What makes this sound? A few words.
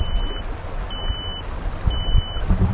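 electrofisher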